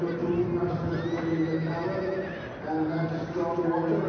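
A Welsh Cob stallion whinnying: a high, wavering call about a second in, lasting about a second.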